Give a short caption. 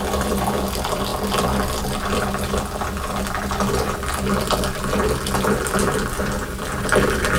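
Carbonated fruit-punch-and-vodka drink poured in a thin stream from a can held high, splashing faintly into a stemmed wine glass.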